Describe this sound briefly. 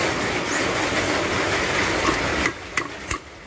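Cleaver chopping lemongrass stalks on a wooden cutting board.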